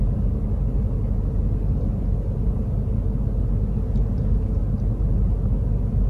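Toyota Land Cruiser 200's V8 engine idling in park, heard from inside the cabin as a steady low rumble.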